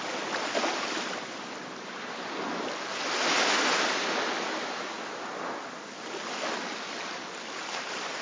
Spain - Waves Pegura Beach
Waves lapping Segura Beach, it had been windy the day before but this day sunny and calm. Sony M10 Rode Stereo Videomic Pro X
Peguera, Illes Balears, Spain, 9 March 2017, 08:30